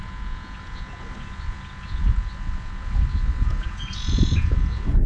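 Wind buffeting the microphone, a low uneven rumble that swells and fades, with a faint steady tone beneath it. A brief high-pitched call sounds about four seconds in.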